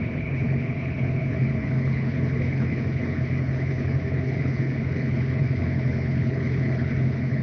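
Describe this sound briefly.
Motor vehicle engine running steadily with road noise, heard from inside the moving vehicle.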